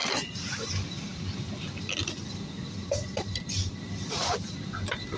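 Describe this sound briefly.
Plastic storage boxes, baskets and packaging being handled and shifted in a store bin: scattered light knocks and clicks.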